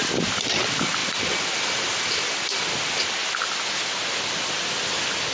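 Bitter gourd chips deep-frying in hot oil: a steady sizzle, with a few sharp clicks in the first second and one more near the middle.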